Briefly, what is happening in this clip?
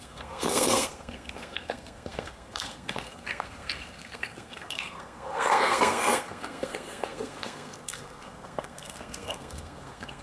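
Close-miked eating sounds: a person chewing and biting food, with small crunches and wet mouth clicks.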